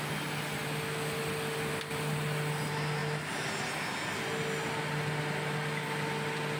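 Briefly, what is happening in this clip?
Woodmaster WM-150NC CNC tenon milling machine running, a steady motor hum under a constant rushing machine noise.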